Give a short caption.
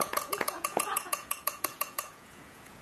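A small group clapping in a quick, even rhythm.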